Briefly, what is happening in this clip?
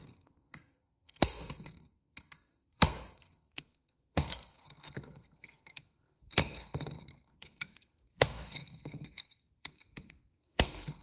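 Steel bar driven down into a clay-graphite crucible, breaking up the hardened green glass slag over a cooled wootz steel ingot.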